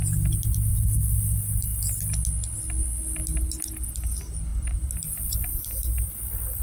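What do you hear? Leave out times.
Knitting needles clicking and tapping together in quick, irregular ticks as stitches are worked, over a low steady rumble.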